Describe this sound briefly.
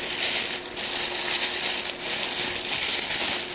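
Tissue paper crinkling and rustling as it is unwrapped by hand, in a continuous run of irregular crackles.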